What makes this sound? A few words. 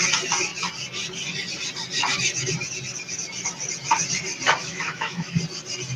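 writing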